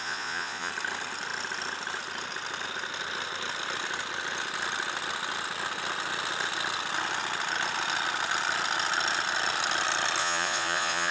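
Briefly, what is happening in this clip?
The 1939 IHC Deering F12 G tractor's four-cylinder engine is running steadily on a test run.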